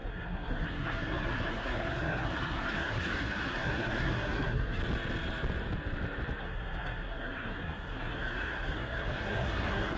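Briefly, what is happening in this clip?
Race truck's engine at racing speed, heard from inside the cab, loud throughout. Its pitch sags through each corner and climbs again down each straight, in several slow sweeps.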